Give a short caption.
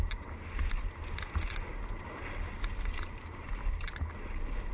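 Wind buffeting a helmet camera's microphone at speed on a mountain bike descending a rough dirt trail: a steady low rumble with frequent knocks and rattles from the bike jolting over bumps.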